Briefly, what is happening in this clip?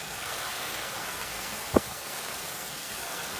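Sea swell washing over a rocky shore, with water spilling off the rock ledges, and wind buffeting the microphone.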